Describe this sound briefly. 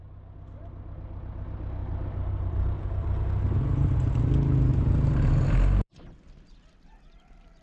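Farm tractor engine running loudly.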